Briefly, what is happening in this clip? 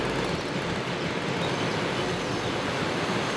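FS D345 diesel locomotive hauling a container freight train: the engine drone grows as it approaches and passes.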